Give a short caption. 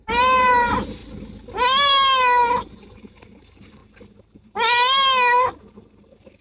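Kitten meowing repeatedly.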